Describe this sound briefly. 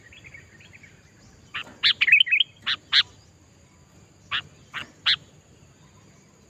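Sooty-headed bulbul calling.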